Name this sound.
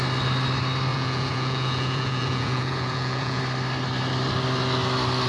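snowmobile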